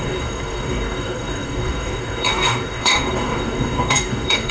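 Metal spoon clinking against a ceramic soup mug while stirring and scooping soup: a handful of short clinks, the loudest about three seconds in.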